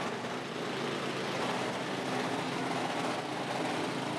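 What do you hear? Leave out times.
Poulan Pro PP521ES snowblower's 136cc four-stroke engine pull-started from cold on choke: two short tugs.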